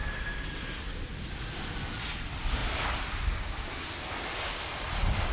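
Boeing 767 jet airliner flaring just above the runway on landing. Its engines give a high whine that falls slightly and fades about half a second in, leaving a steady rushing jet roar. Heavy, uneven low rumble from strong gusty wind on the microphone runs underneath.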